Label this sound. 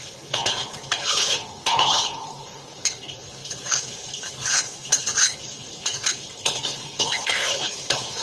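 frying food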